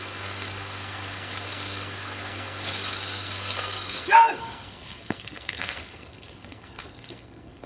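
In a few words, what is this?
fire hose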